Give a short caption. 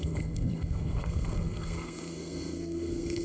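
Kayak drifting on a river: small knocks and handling clicks against the hull over a steady low hum and rumble.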